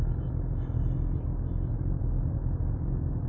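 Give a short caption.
Brief talk among a group of people.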